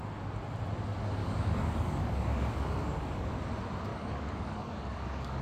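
Steady low rumble of distant road traffic, swelling a little about one and a half seconds in and easing off again.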